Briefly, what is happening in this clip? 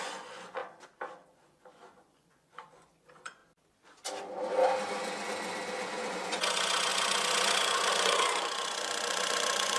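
Turning tool cutting a large wooden bowl spinning on a wood lathe.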